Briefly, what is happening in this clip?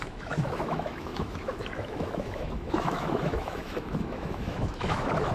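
Sea kayak being paddled on open water: water splashing and sloshing around the hull and paddle blades in irregular surges, with wind buffeting the microphone.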